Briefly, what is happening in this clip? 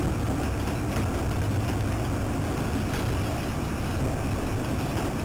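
Washington Metro railcar running along its track, heard from inside the car: a steady low rumble of wheels on rails and running gear.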